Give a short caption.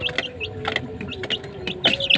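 A flock of month-old mangon chicks peeping constantly, with many short high-pitched cheeps overlapping.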